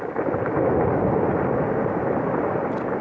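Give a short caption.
Rockfall off a granite cliff.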